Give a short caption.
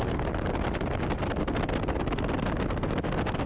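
2024 Bass Tracker Pro Team 175 TXW bass boat running at speed across the water, with heavy wind buffeting on the microphone over the motor and hull noise.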